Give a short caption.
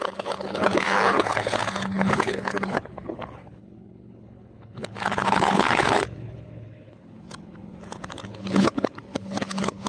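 Car tyre rolling over objects on concrete and crushing them: three bouts of crunching and crackling full of sharp snaps, over a low steady hum.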